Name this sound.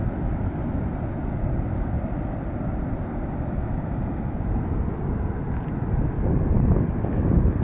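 wind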